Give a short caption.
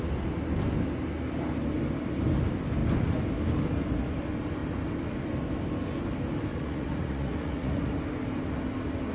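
Double-decker bus running, heard inside the upper deck.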